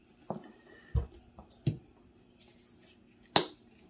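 Plastic paint bottles handled on a tabletop: a few light knocks and taps in the first two seconds, one with a low thud, then a single sharp click of a flip-top cap about three and a half seconds in, the loudest sound.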